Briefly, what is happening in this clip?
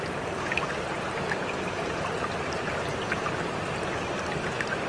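Steady running-water ambience like a stream: an even rushing with faint scattered drips and ticks.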